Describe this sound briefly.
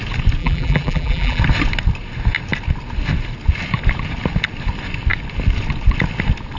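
Mountain bike rolling along a sandy singletrack trail: a continuous low rumble with frequent sharp clicks and knocks as the bike rattles over bumps.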